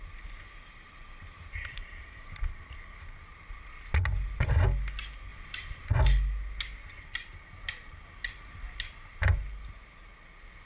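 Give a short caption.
Tree climber going up a poplar trunk on climbing spikes: irregular knocks and low thumps as the spikes kick into the bark and the gear strikes the trunk, some single and some in short clusters.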